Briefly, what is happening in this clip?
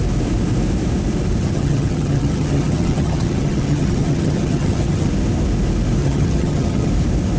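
Steady low cabin roar of a Boeing 757 airliner on final approach, heard from inside the passenger cabin, with no distinct events.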